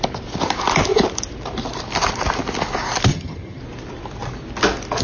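Cardboard trading-card box and a cellophane-wrapped stack of cards handled on a desk mat: irregular rustling, light crinkling and small clicks, with two sharper knocks, about half a second in and about three seconds in.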